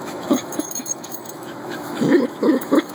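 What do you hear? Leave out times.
Dog making short vocal sounds while digging in soil.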